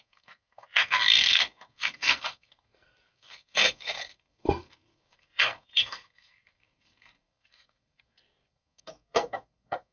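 Toothpaste tube and toothbrush handled over a bathroom sink: a string of short crinkling scrapes and rustles, the longest about half a second in. Near the end come a few light clicks as a toothbrush is set into a toothbrush holder.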